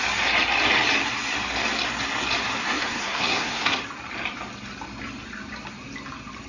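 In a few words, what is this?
bathtub water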